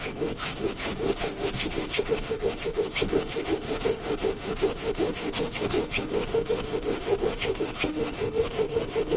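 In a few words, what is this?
abrasive paper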